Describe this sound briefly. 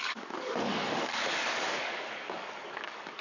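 Ice hockey skates carving and scraping across the ice, broken by several sharp cracks and thuds as pucks are shot off a stick and stopped by a goaltender's pads.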